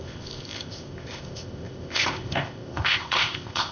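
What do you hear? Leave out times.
A thermal pad being cut with scissors and its plastic protective film peeled off: a few short, scattered rips and clicks.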